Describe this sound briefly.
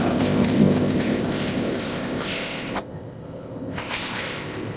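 Airsoft guns firing in an indoor close-quarters game: irregular sharp shots and BB hits.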